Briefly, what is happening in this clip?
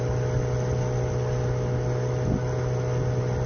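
An engine running at a steady speed: an even low hum with several steady higher tones over a hiss.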